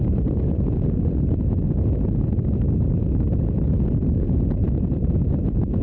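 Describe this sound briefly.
Loud, steady wind buffeting and road and engine noise in an open-top Mazda MX-5 driven at speed.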